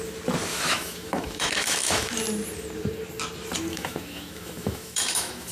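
Plastic fashion doll and toy car being handled by hand: scattered light clicks and knocks of plastic on plastic, with a short rustle about one and a half seconds in, over a faint steady hum.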